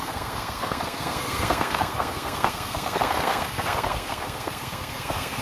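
Royal Enfield Meteor 350's single-cylinder engine running steadily while the motorcycle cruises, under a constant rush of wind buffeting the microphone.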